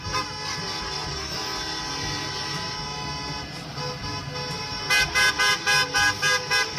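School bus horns honking as the buses drive past, over the low rumble of their engines: long held blasts at first, then a fast run of short toots, about four a second, from about four and a half seconds in.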